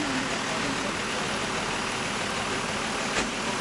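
The diesel engine of a minibus stuck with its front wheel in a roadside ditch, running steadily. There is a single sharp click about three and a half seconds in.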